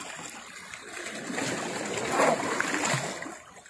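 Seawater lapping and splashing against shoreline rocks, swelling louder in the middle.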